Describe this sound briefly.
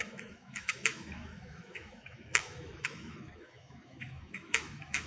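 Thin metal knitting needles clicking and tapping together in irregular clicks as knit stitches are worked, over soft rustling of the yarn and fabric.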